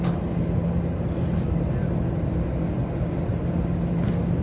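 Steady machinery drone on a ship's deck, a low rumble with a constant hum, with a few faint clicks.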